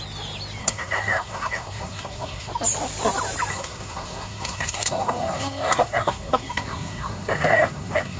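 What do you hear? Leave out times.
Domestic chickens clucking faintly and off and on, over soft clicking and smacking sounds of hands tearing and mouths chewing cooked chicken.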